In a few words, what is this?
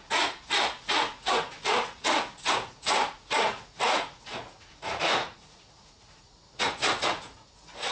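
cable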